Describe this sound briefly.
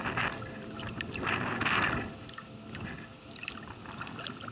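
Water splashing and sloshing beside an inflatable boat as a large pike is held at the surface by hand and released.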